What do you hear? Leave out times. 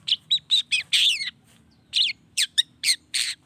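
Long-tailed shrike (cendet) singing a fast, varied chatter of short, sharp notes with brief gaps, broken by a few lower, harsh squawks.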